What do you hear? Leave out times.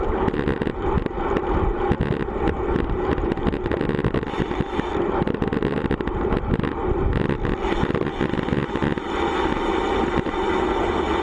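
Steady wind buffeting on a bike-mounted camera's microphone, mixed with the rolling hum of road-bike tyres on asphalt, while riding at speed.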